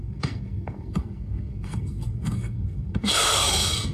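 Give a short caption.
Small clicks and rustles from a handheld phone.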